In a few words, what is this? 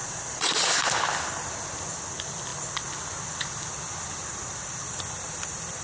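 pistol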